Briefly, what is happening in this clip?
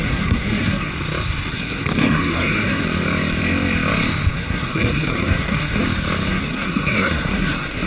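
Enduro dirt bike engine running, heard from on board while riding a rough dirt trail.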